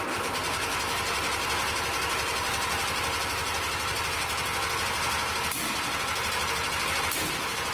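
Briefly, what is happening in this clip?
400cc two-stroke engine of a 1970s mini off-road tank, started on choke after a carburetor clean.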